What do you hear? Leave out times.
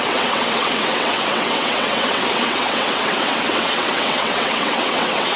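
Stream flowing steadily.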